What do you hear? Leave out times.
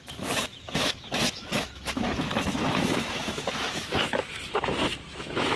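Plastic tarpaulin rustling and crackling in irregular bursts as it is handled and spread out on the ground.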